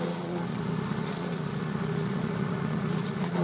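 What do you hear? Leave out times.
Grillo G131 walk-behind tractor's 18 HP Vanguard V-twin engine running steadily at speed under load, driving a Caravaggi BIO 150 chipper shredder.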